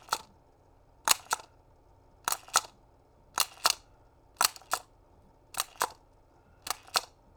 Sound effects > Objects / House appliances
A spinning face toy.